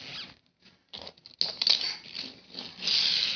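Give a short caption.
Small toy cars knocking and scraping on a hardwood floor, with a crawling baby's hands patting the wood.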